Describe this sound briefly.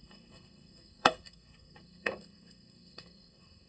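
Insects chirping steadily in a high pulsing drone.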